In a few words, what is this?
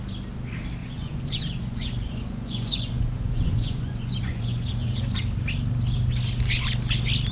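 birds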